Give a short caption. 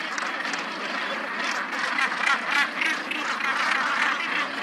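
A northern gannet colony calling.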